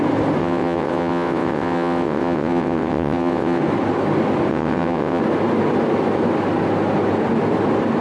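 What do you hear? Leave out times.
A steady mechanical drone with a faint low hum running under it, unchanging throughout, with no speech.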